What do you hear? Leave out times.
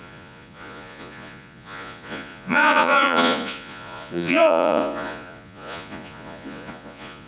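A steady run of light thuds and slaps from hands and feet landing on the floor and exercise mat during squat thrusts.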